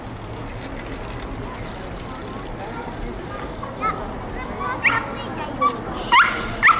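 Pedestrian street ambience with a murmur of voices, and a small dog yapping from about three and a half seconds in: a string of short, high-pitched yelps, loudest in a quick cluster near the end.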